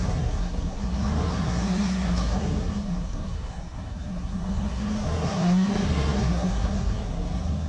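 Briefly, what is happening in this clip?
The 5.3-litre V8 of a 2004 Chevrolet SSR running, heard from behind its dual exhaust. It is revved up several times from idle.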